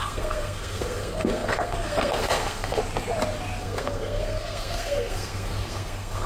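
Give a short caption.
A rooster crowing several times in drawn-out rising-and-falling calls, with a few sharp knocks and taps from a milk carton and cup being handled, over a low steady hum.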